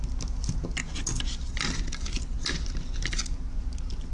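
Scattered light clicks and rattles of a disassembled headphone's plastic earcup parts and circuit board being handled. The sharpest clicks come about two seconds and two and a half seconds in.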